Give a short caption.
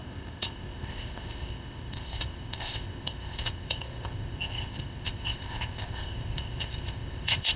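Metal spatula scraping and digging pressed black eyeshadow out of its plastic compact: light scratching and crumbling.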